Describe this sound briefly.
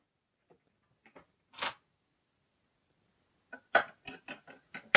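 Hard plastic parts of a Meiho VS-7055N tackle box clicking and knocking as a side rail and a rod holder are handled and pressed into place. The short clicks come in scattered clusters.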